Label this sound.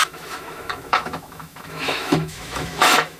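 power drill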